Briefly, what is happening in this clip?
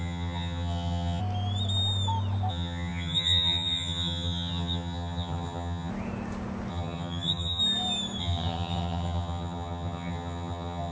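Hand-turned wooden bird whistles playing bird-like calls.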